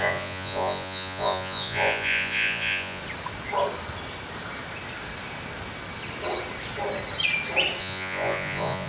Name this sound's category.
Soundscapes > Nature